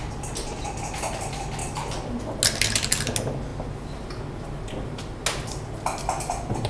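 Backgammon dice thrown onto the board, a quick rattle of clicks as they bounce and settle about two and a half seconds in, followed by a few separate clicks of checkers being set down on the board, over a steady low background hum.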